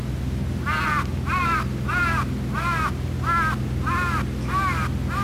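A crow cawing eight times in a steady run, about one and a half caws a second, over a steady low hum.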